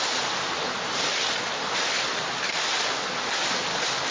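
Dry fallen leaves rustling in a series of short scrapes, about one a second, as they are swept with a branch and scuffed with boots.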